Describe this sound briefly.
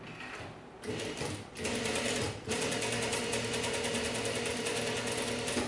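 Table-mounted sewing machine stitching through layers of cotton fabric. It starts with a couple of short bursts.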